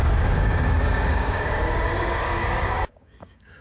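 Intro soundtrack drone: a loud, dense rumble with faint held tones underneath, cutting off abruptly about three seconds in.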